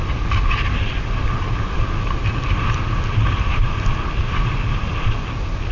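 Skis sliding over packed snow with a steady hiss and scrape, over a low rumble of wind on the microphone.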